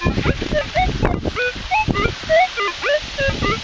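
Minelab Explorer SE metal detector giving a run of short beeps that jump up and down in pitch as its large coil is passed over a freshly dug hole, still picking up the target. Low knocks and rustles of the coil and soil run underneath.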